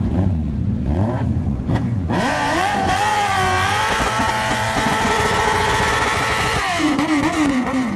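Suzuki-based custom cafe-racer motorcycle engine running at a low rumble, then about two seconds in revved hard and held high, its pitch wavering, as the rear tyre spins in a smoky burnout. Near the end the revs fall away before the sound cuts off abruptly.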